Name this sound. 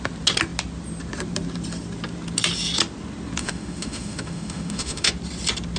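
screen protector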